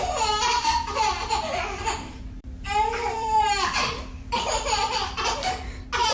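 Baby laughing and babbling in high-pitched bursts, with a short break about two and a half seconds in.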